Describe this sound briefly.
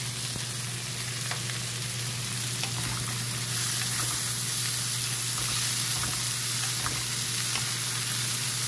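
Onion and carrot frying in hot oil in a pan, a steady sizzle.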